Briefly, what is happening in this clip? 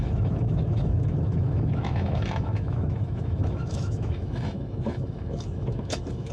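Low, steady rumble of a vehicle travelling along a road, engine and road noise together, with scattered light clicks and knocks.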